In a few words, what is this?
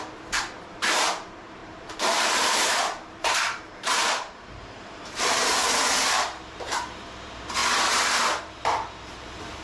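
trowel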